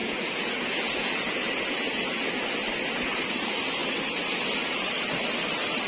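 Steady, even rushing of running water, with no separate splashes or knocks.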